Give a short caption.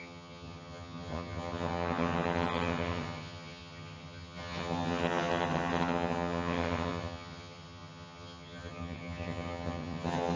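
Ocean surf: waves breaking and washing in.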